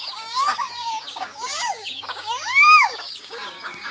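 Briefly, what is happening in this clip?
A desi hen clucking in quick runs of short pulses while her chicks peep constantly.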